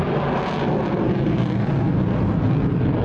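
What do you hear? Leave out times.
Lockheed Martin F-35A Lightning II's single F135 turbofan engine in afterburner as the jet passes overhead and climbs.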